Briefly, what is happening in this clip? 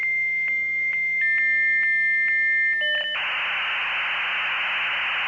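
Dial-up modem handshake.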